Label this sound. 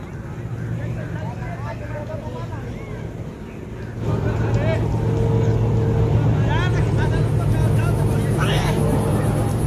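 voices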